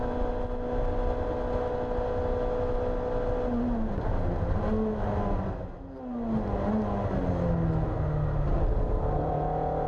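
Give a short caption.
Rear-mounted engine of a Simca racing car heard from inside the cabin. It is held at steady high revs.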